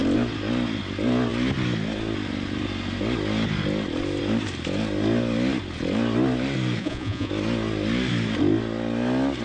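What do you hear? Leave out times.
Sherco SEF 300 Factory enduro motorcycle's four-stroke single-cylinder engine, its revs rising and falling constantly as it is ridden over rough trail.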